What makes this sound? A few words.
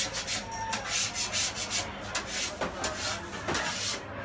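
counter scraping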